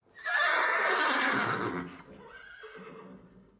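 A horse neighing: one loud, quavering whinny that falls in pitch over about a second and a half, followed by a quieter tail.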